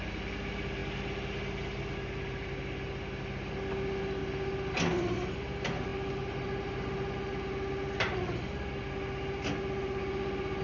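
Vehicle engine idling steadily, with a steady whine above it and a few sharp clicks, the clearest about five and eight seconds in.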